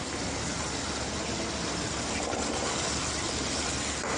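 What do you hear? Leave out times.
Onion-tomato masala paste sizzling as it fries in a kadhai.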